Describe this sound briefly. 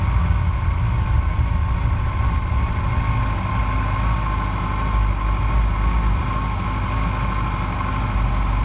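Middleweight sport motorcycle engines idling on a race starting grid.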